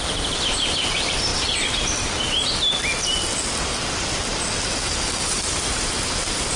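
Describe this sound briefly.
Outdoor ambience.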